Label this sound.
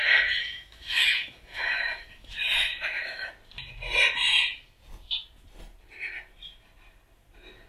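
breathing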